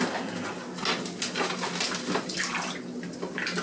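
Wet clay being worked by hand on a potter's wheel: irregular wet squelching and splashing over a steady low hum, with one sharp knock about a second in.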